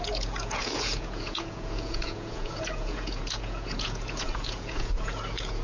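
A crisp fried samosa being broken open by hand, then bitten into and chewed, with a string of sharp crunches from the pastry crust.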